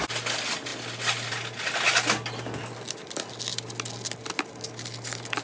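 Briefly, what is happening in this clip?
Plastic Oreo packaging crinkling and rustling as more cookies are taken out.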